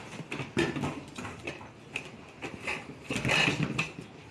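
Aluminium pressure cooker lid being twisted open and lifted off the pot, with scattered metal clicks and knocks and a louder clatter about three and a half seconds in. The pressure has already been released.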